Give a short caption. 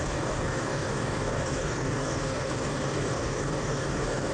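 Off-road 4x4's engine idling steadily.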